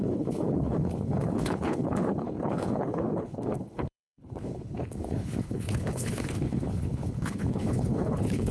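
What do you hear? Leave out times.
Wind noise on a phone's microphone mixed with clicks and knocks from roller-hockey sticks, ball or puck, and inline skates on an outdoor rink surface.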